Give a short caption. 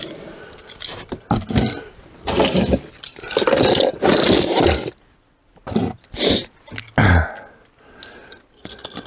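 Fishing lures and tackle being handled: irregular rustling, scraping and small clicks as large soft-plastic pike baits and their rigged hooks are picked up and laid out, in short bursts with pauses between.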